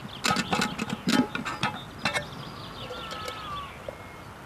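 Clinks and knocks of a metal camping cook pot and its lid being handled as it is unpacked and the lid is lifted off, with several sharp clatters in the first couple of seconds.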